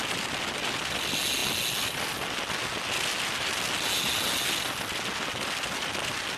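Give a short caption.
Steady rushing wind and road noise picked up by a bike-mounted Cycliq camera on a road bike at racing speed.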